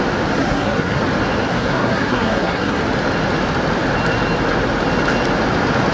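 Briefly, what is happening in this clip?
TransPennine Express Class 185 diesel multiple unit approaching slowly over pointwork.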